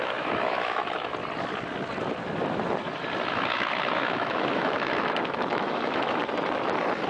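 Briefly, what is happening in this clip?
Helicopter flying past, with loud, steady rotor and engine noise.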